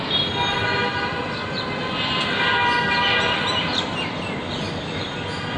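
A long horn held for several seconds, several pitches sounding together, over a steady bed of city traffic noise. It fades out about four seconds in.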